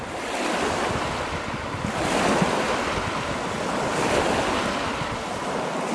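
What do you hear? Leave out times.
A container ship's engines give a steady low hum of several even tones across the water.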